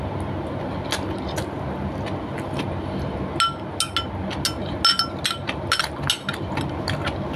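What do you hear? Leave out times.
A person eating by hand close to the microphone: chewing and mouth clicks.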